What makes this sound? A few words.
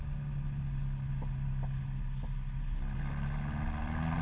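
vehicle engine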